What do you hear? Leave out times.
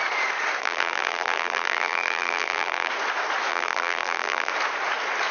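Large audience clapping, starting all at once and holding steady, with two short high cries rising above the clapping.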